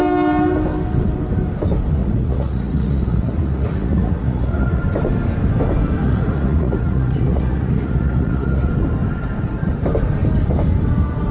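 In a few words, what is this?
train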